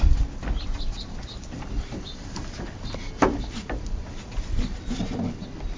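A Great Dane's paws and claws padding and clicking on a wooden deck as she moves about a box, in scattered irregular steps, with a heavy thump at the very start.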